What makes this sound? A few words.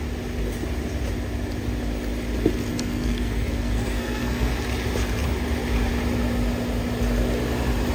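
car engine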